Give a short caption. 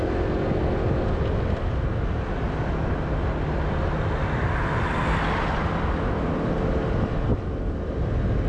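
Scooter running along a road: a steady motor hum over road and wind rumble.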